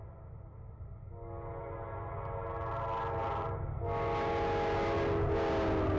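Locomotive horn of an intermodal freight train blowing a long sustained blast. It swells about one and a half seconds in and grows very loud as the train approaches. Near the end its pitch sags slightly as the locomotive draws level, over the low rumble of the train.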